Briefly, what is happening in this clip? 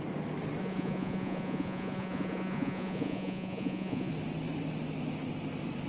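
JCB backhoe loader's diesel engine running steadily.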